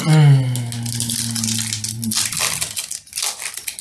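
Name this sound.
card pack wrapper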